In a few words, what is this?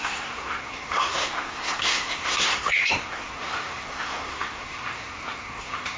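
clicks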